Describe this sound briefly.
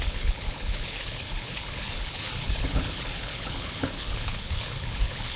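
Steaks sizzling on a grill, a steady crackling hiss, with a few sharp clicks of a metal fork against the grate and pan.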